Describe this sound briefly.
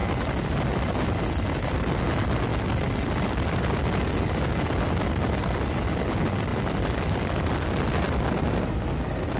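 Onboard sound of a 72 V, 3000 W brushless electric go-kart running flat out at about 30 mph.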